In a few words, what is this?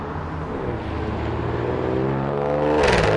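car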